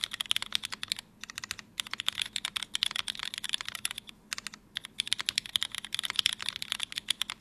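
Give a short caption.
Steady typing on a Palmetto mechanical keyboard with an aluminium plate, lubed and filmed Cherry MX Hyperglide Black linear switches and GMK Space Cadet keycaps: a dense run of keystrokes with a few short pauses.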